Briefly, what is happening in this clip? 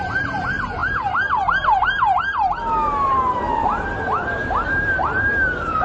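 Emergency vehicle sirens.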